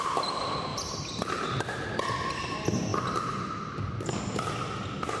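Pickleball rally: paddles repeatedly striking a plastic pickleball in sharp pops, with athletic shoes squeaking in short held squeals on the hardwood gym floor.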